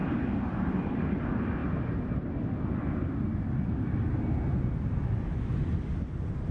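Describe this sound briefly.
Airbus A320-family jet airliner's twin jet engines at takeoff power on the takeoff roll.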